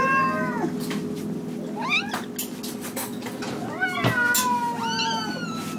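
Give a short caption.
Several house cats meowing over and over, their rising-and-falling calls often overlapping, as hungry cats begging to be fed. Sharp clicks and knocks come in among the meows, over a steady low hum.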